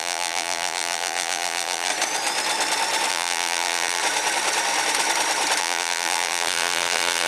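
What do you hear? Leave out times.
Frister & Rossmann 503 electric sewing machine running at speed, stitching decorative stitches, with a fast, even stitching rhythm.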